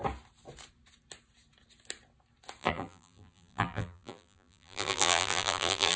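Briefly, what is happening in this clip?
A deck of tarot cards being handled and shuffled: scattered taps and clicks of cards.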